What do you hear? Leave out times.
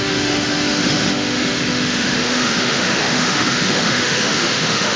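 Steady rush of water from the creek's waterfall at the weir.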